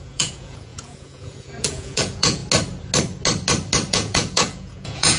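Hammer striking a screwdriver to knock back the bent tab of the lock washer on a Lambretta's clutch bell nut: sharp metal taps. One tap, then a quick run of about a dozen at roughly five a second, then two more near the end.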